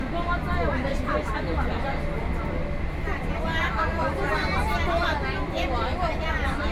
Chu-Kuang Express, from Pingtung station to Chaozhou station
Pingtung County, Taiwan